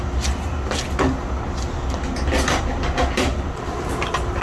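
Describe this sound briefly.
Scattered knocks and clicks of household tidying, plastic toys and objects being picked up and set down, with footsteps in slippers on a tiled floor.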